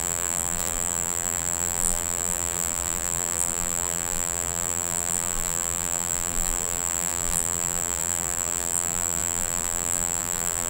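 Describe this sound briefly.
A steady, high-pitched whine, faint but unbroken.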